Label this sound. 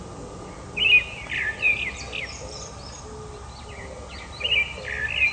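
bird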